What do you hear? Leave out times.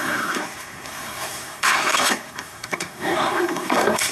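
A compact stereo's CD tray running on its small motor as a disc is loaded, with several sharp clicks and handling noises spread through.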